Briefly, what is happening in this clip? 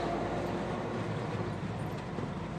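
Mercedes-Benz semi-truck's diesel engine running as the loaded rig pulls past and away.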